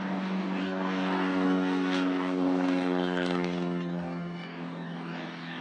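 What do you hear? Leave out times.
Aerotek Pitts S-2A biplane's six-cylinder Lycoming engine at full throttle for takeoff.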